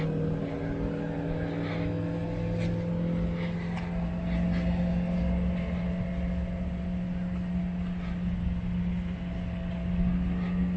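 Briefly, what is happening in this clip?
A vehicle's motor running with one steady droning tone that rises slowly in pitch.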